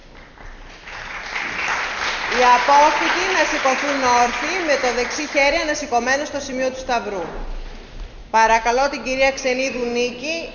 Philological Oath. Aristoteles University Thessaloniki - Aristoteles University Thessaloniki
Philological oath at the capping of the Italian language & philology faculty at the Aristoteles University Thessaloniki